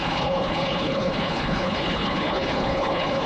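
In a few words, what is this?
jet engine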